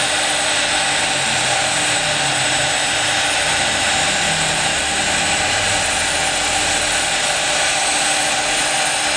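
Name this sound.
CNC router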